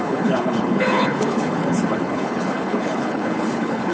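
Busy street ambience: an even wash of passers-by talking and city traffic, with one short pitched toot about a second in.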